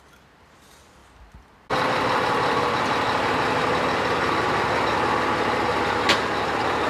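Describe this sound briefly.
Scania truck's diesel engine running close by as the tractor unit pulls a flatbed trailer. The sound is steady and loud.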